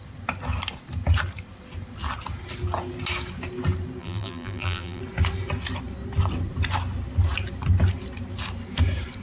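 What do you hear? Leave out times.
Wet squelching and slapping as bare hands rub turmeric and salt into raw fish in a stainless steel pot.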